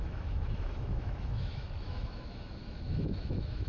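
Wind buffeting the microphone on a moving bicycle, with the low rumble of city traffic underneath and gusts that come and go.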